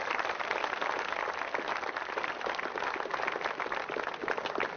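Audience applauding: dense, steady clapping from many people, thinning a little near the end.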